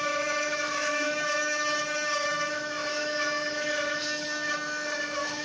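Spindle of a 4-axis CNC wood router running at a steady high whine, its small carving bit cutting into a wooden furniture leg turned on the rotary axis.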